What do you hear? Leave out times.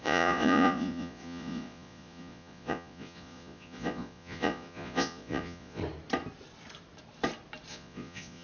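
Chicken broth being poured from a slow-cooker crock into an empty stainless steel stock pot.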